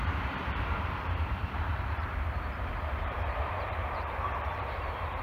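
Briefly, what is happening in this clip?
Jet engines of a Ryanair Boeing 737 moving along the runway, a steady distant roar that eases slowly, with wind rumbling on the microphone underneath.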